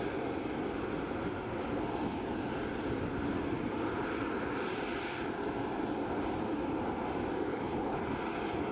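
Boeing AV-8B Harrier II+ in a hover, its Rolls-Royce Pegasus vectored-thrust turbofan running at high power: a loud, steady jet noise with a few held tones under it, the hiss swelling briefly about halfway through.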